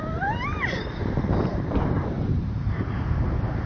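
A rider's high-pitched squeal that rises then falls in pitch, lasting about a second at the start, over steady wind buffeting the microphone on the swinging slingshot ride.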